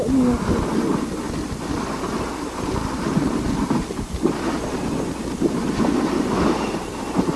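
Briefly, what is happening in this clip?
Dog sled running over snow: a steady rough scraping and rattling from the runners and sled.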